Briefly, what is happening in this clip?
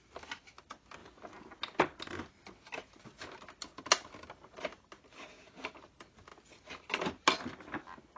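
Irregular clicks, taps and clatter of a screwdriver working at the plastic casing of a Hoover Turbo Power UB088 upright vacuum cleaner, with a few quiet pauses.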